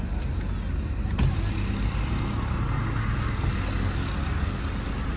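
Car engine running at a steady low rumble, heard from inside the cabin, with one sharp click about a second in.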